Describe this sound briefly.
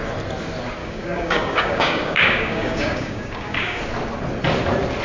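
Billiard hall background: low voices with scattered short clicks and knocks.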